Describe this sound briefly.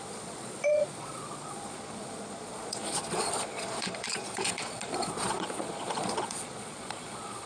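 Rural outdoor ambience under a steady high insect hum.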